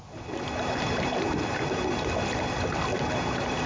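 Wind buffeting the microphone and water rushing around a small sailboat under way, with a few faint steady tones over the noise. It swells in over the first second and then holds steady.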